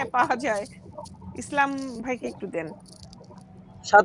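Short stretches of voices heard over an online video call, over a steady low hum, fading quieter near the end.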